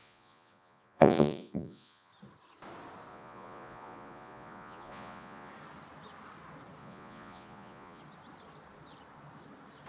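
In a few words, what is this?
knock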